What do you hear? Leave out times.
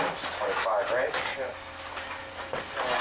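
Chimney inspection camera knocking and scraping against the inside of a corrugated metal flue liner as it is lowered, in a string of irregular sharp knocks and rubs.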